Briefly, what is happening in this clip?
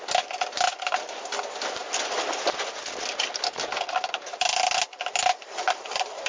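Steel scraper and dustpan scraping and clinking metal offcuts and wet iron filings out of the slat bays of a drained CNC plasma water table: a continuous, rapid scratching and rattling of metal on metal.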